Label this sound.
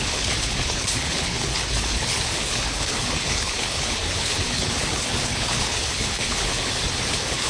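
ambience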